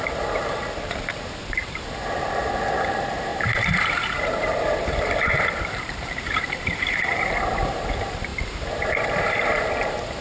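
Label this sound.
kayak paddle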